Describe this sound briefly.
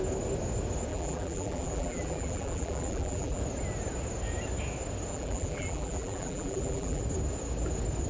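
A bird giving short, low hooting calls at irregular intervals over a steady, high-pitched insect trill.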